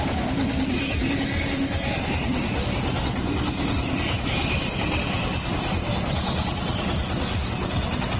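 An engine running steadily with a dense low rumble.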